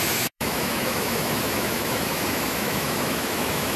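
Steady, loud rush of flowing water, a mountain stream or cascade close by, breaking off for an instant about half a second in and again near the end.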